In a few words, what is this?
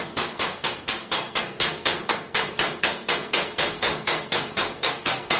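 hammer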